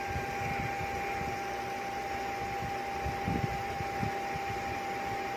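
Small cooling fan of a Philips Lumea Precision Plus IPL hair-removal handset running: a steady hiss with a constant whine. A few faint low knocks sound about three and four seconds in.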